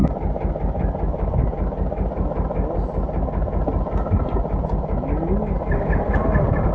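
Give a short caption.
A small boat engine idling steadily, with a few sharp knocks over it.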